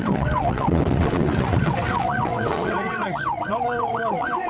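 Siren in a fast yelp, its pitch sweeping up and down several times a second. About three seconds in, a second overlapping siren pattern joins it. A rough noisy clatter runs under the first two seconds.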